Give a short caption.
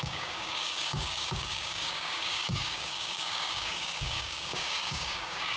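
A beef, vegetable and ramen noodle stir-fry sizzles loudly in a hot pan.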